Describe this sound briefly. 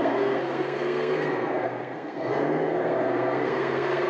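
Simulated engine sound from the Tamiya Toyota Tundra Highlift RC truck's multi-function sound unit, revving up and falling back in waves through its small speaker.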